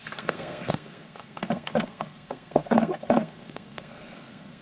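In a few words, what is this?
water dispenser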